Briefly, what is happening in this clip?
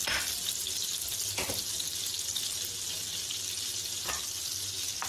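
Butter melting in hot ghee in a nonstick frying pan, sizzling with a steady fine crackle.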